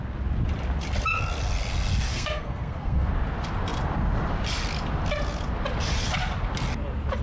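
Trials bike hopping on a concrete ledge: several short sharp knocks of tyres and rims landing, over a steady low rumble, with a brief high-pitched squeal about a second in.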